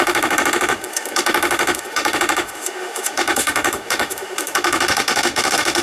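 Air hammer with a shortened chisel bit rattling in several short bursts against steel, driving the roll pin that holds the cross shaft out of an AMC 20 differential carrier.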